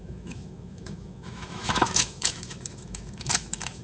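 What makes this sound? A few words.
plastic sleeve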